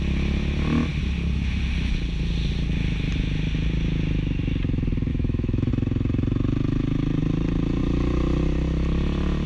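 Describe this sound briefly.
Beta 500 dual-sport motorcycle's single-cylinder four-stroke engine running through an FMF 4.1 slip-on muffler, heard from on the bike while riding. Engine speed rises and falls several times as the throttle opens and closes.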